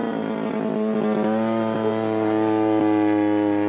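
Engine of a giant-scale 110-inch radio-controlled Spitfire model in flight, a steady droning note. It drops sharply in pitch at the start, then holds steady.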